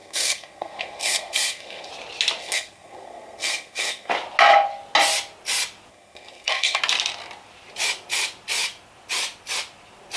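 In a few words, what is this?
spray can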